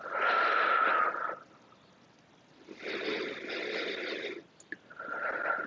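A woman breathing slowly and audibly, close to the microphone: a louder breath about half a second in, then two softer breaths.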